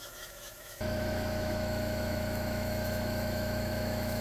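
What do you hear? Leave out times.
Manual metal lathe running, its cutting tool shaving a spinning foam workpiece, a steady hiss over the motor.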